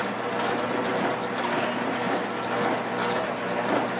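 Treadmill's electric motor and belt running steadily under a person walking, a continuous hum.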